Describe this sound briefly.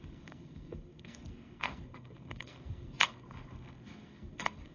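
Scattered sharp clicks and crunches of dry, slightly stale Cheerios being picked out of a bowl with wooden chopsticks and eaten, at irregular intervals.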